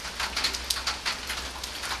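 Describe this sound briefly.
Steady rain falling, with many close drops landing as sharp clicks over a continuous hiss.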